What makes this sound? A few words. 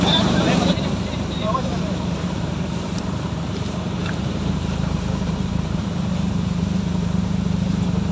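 vehicle engine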